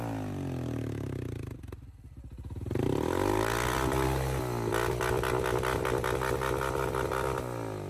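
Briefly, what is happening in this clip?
CFMoto CForce 625 ATV's single-cylinder engine running through a catless stainless-steel exhaust.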